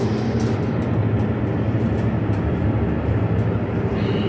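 Montgomery hydraulic elevator car moving down: a steady low hum and rumble of the cab in motion. A faint high tone comes in near the end.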